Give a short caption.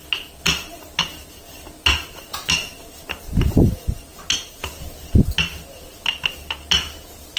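Wooden rolling pin rolling out flatbread dough on a wooden board: many short clicks and taps as the pin knocks and rolls against the board.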